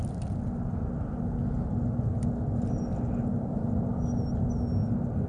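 Steady low outdoor rumble with a faint steady hum held for several seconds, and a few short, faint high peeps in the second half.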